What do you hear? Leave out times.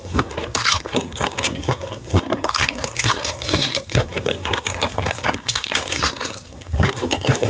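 Close-miked chewing of crisp grilled food.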